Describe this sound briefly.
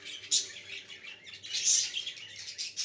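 Caged budgerigars chattering: a continuous stream of quick, high chirps and squawks.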